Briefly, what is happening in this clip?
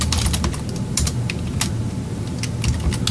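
Computer keyboard typing: irregular keystrokes in short runs with pauses between.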